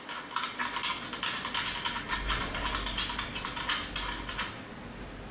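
Rapid small clicks and rattles of a metal test-lead connector being fitted and screwed onto the output terminal of a phone-board short-circuit detection box. They stop near the end.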